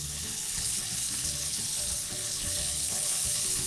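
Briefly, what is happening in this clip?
Garlic-marinated cubed beef sizzling in a hot frying pan.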